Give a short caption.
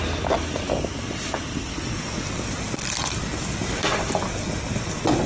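Cut potato pieces being put into a pot of fish soup.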